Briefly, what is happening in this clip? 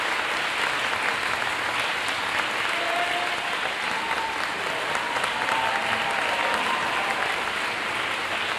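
Concert audience applauding after a Chinese orchestra performance.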